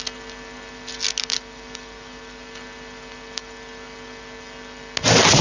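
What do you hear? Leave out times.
Steady electrical hum from a public-address sound system, with a few faint clicks.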